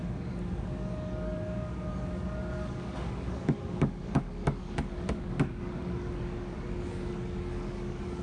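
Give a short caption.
A hammer tapping a thin scraper blade into the seam between a wooden door panel's bead and its frame, loosening the beading.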